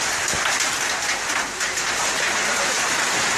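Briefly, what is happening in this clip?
Heavy rain mixed with hail pelting the ground: a dense, steady patter of countless small impacts.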